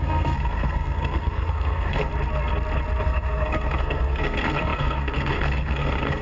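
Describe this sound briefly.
Off-road kart engine running steadily while driving on a gravel road, heard from on board, with occasional knocks from the rough surface.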